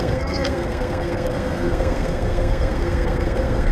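Wind rumbling on the microphone at the water's edge, with a faint steady hum underneath and a few light ticks early on.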